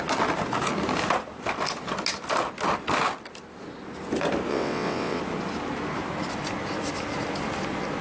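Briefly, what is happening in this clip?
Hands handling a plastic packaging tray and grooming-kit parts: irregular clicks, taps and rattles.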